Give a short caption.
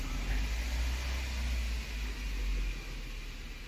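Nissan Tiida driving.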